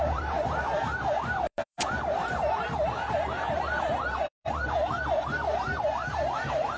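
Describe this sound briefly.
Vehicle sirens yelping without a break, several fast rising-and-falling wails overlapping, over a low rumble.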